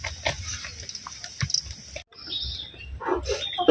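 Hand squishing and kneading fish roe into flour for pakora batter in a metal bowl: a run of short, wet squelching clicks. The sound cuts off abruptly about two seconds in, and a few short voice-like calls follow near the end.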